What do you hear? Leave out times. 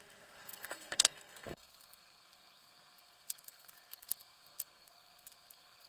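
Sparse, faint metallic clicks and taps of a hex key and bolts handled against a 3D printer's aluminium frame during assembly, over a low steady hum.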